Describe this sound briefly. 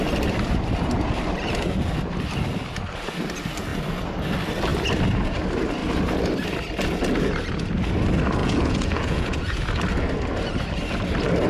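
Wind buffeting the microphone of a mountain bike rider on the move, with the tyres rumbling over a dirt trail and the bike clattering over many small bumps.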